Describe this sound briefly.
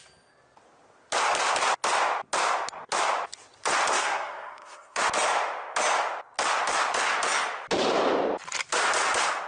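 9mm pistol shots fired in quick succession, a dozen or so sharp reports, several cut off abruptly.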